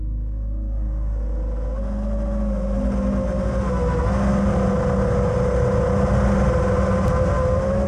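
5-inch FPV quadcopter's 2206 brushless motors and propellers whining steadily, the sound swelling as the throttle comes up and easing off near the end.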